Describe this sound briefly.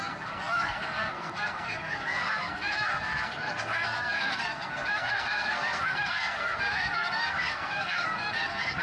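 A large flock of geese calling continuously, a dense chorus of many overlapping honks.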